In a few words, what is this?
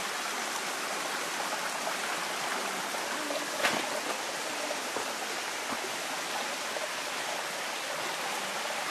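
water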